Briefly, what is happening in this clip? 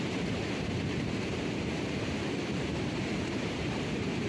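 Steady rushing of the Salt River's fast, shallow riffle, an unbroken noise with a low rumble.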